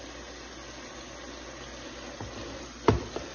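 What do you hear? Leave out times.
Kitchen faucet running a steady stream of cold water onto hot cooked spinach in a colander.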